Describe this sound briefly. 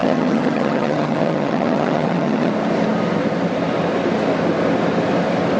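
Keihan electric commuter train running along the line, heard from inside the front car: a steady, unchanging rumble of wheels on rail.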